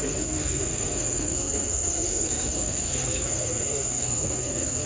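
Night insects, crickets, trilling in one steady, unbroken high-pitched chorus over a low background rumble.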